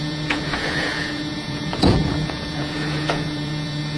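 Steady low electrical hum, with a few short clicks, the sharpest about two seconds in.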